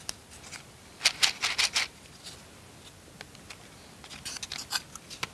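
Light clicks and scrapes of laser-cut plywood model parts being handled and pressed into place by hand, in a short cluster about a second in and another near the end.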